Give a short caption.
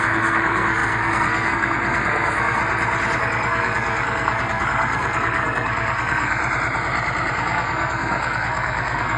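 Crawler bulldozer's diesel engine running steadily while the dozer pushes soil with its blade.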